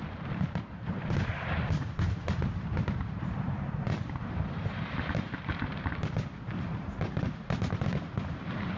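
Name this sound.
fireworks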